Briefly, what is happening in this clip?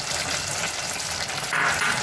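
Pot of val khichdi simmering on a medium gas flame, a steady soft bubbling hiss.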